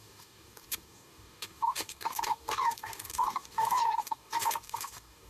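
Posca paint pen nib squeaking against a painted rock in a quick run of short drawing strokes, between about one and a half and four and a half seconds in, after a couple of light clicks.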